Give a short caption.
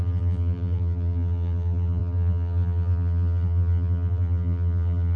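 Large diesel generator set running at a constant speed: a deep, steady drone with a thin, even hum above it.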